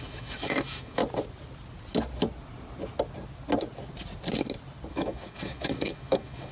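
Adjustable spanner clicking and knocking against a brass drain-off valve as it is turned to open it at the lowest point of a central heating system, a series of irregular sharp metallic clicks.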